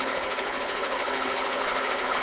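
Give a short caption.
Handheld electric cloth cutting machine running steadily as its blade cuts through a stack of fabric layers, a constant motor hum with a high whirr.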